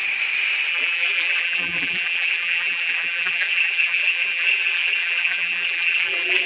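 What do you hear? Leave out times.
DeWalt radial arm saw running at full speed with a steady high whine and hiss from its motor and blade, while the blade is pulled through boards in a crosscut.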